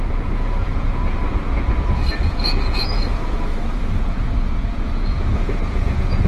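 Bow saw cutting through a peeled wooden sapling pole, the blade rasping back and forth, with a few sharp clicks near the end.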